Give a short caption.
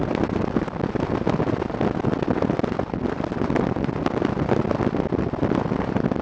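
Wind buffeting the microphone of a camera on a moving motorcycle, a steady dense rush with rapid flutter, over the motorcycle's running and road noise.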